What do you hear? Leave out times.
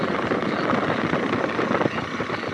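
Small motorcycle engine running steadily while riding along a dirt track, with road and wind noise.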